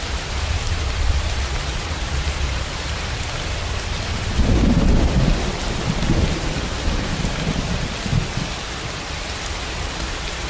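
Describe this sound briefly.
Steady rain with low rumbling thunder underneath.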